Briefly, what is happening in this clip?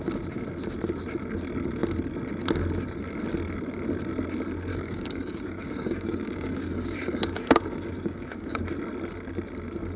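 A mountain bike ridden over a rutted, muddy forest track, heard through an action camera's microphone. The tyres make a steady rumble on the dirt, and the bike gives sharp knocks and rattles at irregular moments as it hits bumps.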